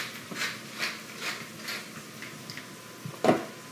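A pepper mill grinding in short crisp strokes, about two a second, then one sharp knock about three and a half seconds in, over a faint steady sizzle of ground beef frying in a stainless steel skillet.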